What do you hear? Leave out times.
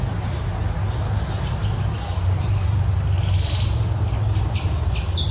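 Insects shrilling steadily in the vegetation.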